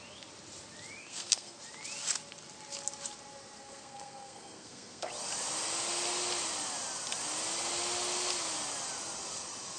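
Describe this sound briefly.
Vacuum cleaner running a plastic-bottle bee vacuum that sucks bees off the comb.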